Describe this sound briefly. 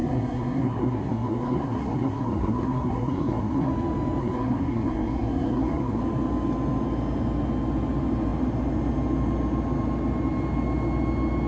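Cabin noise of a Boeing 737 MAX 8 in its climb-out, heard from a window seat beside its CFM LEAP-1B turbofan engine: a steady, loud roar of engine and airflow.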